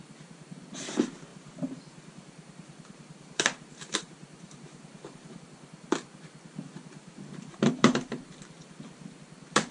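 Cardboard Lego set box being handled and opened by hand: scattered sharp taps and knocks, a short cluster of them about seven and a half seconds in, with a brief scrape just before the first one.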